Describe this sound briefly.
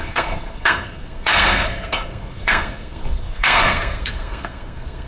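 Steel server-rack parts being taken apart by hand: a string of irregular metal clanks and knocks from the brackets and rails, some with a short ring.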